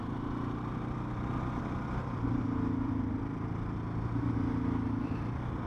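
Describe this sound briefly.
Kawasaki KLR650's single-cylinder four-stroke engine running as the motorcycle is ridden along a country road.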